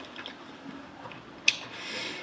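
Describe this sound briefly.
A person chewing a mouthful of food with the mouth closed, with soft mouth clicks and lip smacks.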